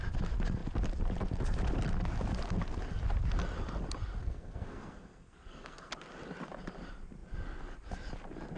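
Wind rumbling on the microphone and footfalls as a player runs forward, with many sharp clicks. About four and a half seconds in it settles to a quieter hiss with scattered clicks.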